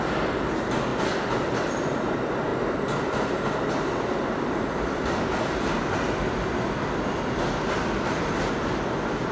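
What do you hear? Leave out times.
A train of R32 subway cars runs past the platform with a loud, steady rolling rumble and a few short, high wheel squeals.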